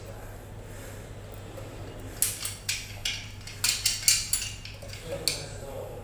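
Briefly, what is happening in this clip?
Steel pliers clicking and clinking against a metal water stop valve fitting as it is gripped and turned: sharp, irregular clicks in clusters.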